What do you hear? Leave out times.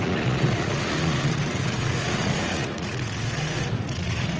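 Engines of several compact demolition derby cars running hard and revving, their pitch rising and falling again and again as the cars push and ram each other.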